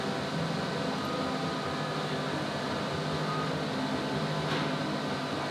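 Large-format FDM 3D printer running: its stepper motors hum in short steady tones that jump in pitch as the print head moves, over a steady fan hum.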